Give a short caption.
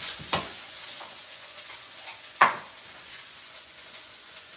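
Food frying and sizzling in pork fat in a pan while it is stirred, with a utensil repeatedly tapping and scraping the pan.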